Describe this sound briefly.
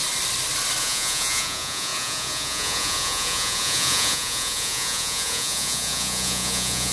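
Sawmill vertical band saw cutting lengthwise through a squared timber as it is pushed along the table: a steady high hiss of the blade running through the wood.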